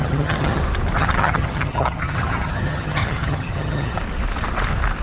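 Mountain bike rolling down a dirt and gravel trail: a steady low rumble of wind on the microphone, with the tyres crunching over the ground and short rattling clicks from the bike throughout.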